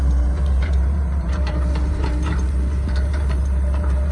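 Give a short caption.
Caterpillar E120B hydraulic excavator's diesel engine running steadily as the excavator digs mud, with a few short knocks and clanks.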